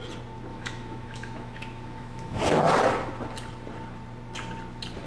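A short, loud rush of noise about two and a half seconds in, made into a paper napkin held over the nose and mouth, with a few faint clicks of eating and handling around it.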